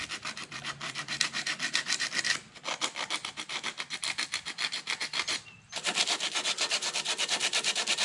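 Rapid back-and-forth scrubbing with an abrasive, about five strokes a second, briefly pausing twice. The ignition parts of a mini bike engine that has no spark are being cleaned: the magneto's coil and the flywheel magnet.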